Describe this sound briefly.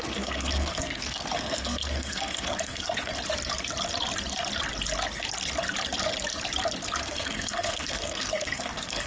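Aquarium water bubbling and trickling steadily, with a constant patter of small pops from bubbles breaking at the surface.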